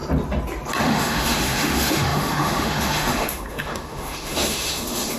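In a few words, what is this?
water tap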